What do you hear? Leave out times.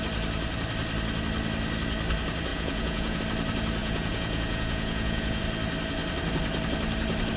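Helicopter in flight, heard from its open cabin door: steady rapid rotor thudding with a constant turbine whine.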